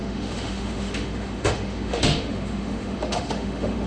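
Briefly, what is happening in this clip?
Kitchen handling sounds over a steady low hum: a few light knocks and clatters of cups and containers being picked up and set down.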